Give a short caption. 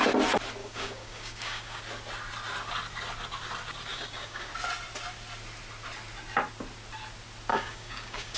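A series of workshop sounds: a hand brush scrubbed in quick strokes across a wooden board.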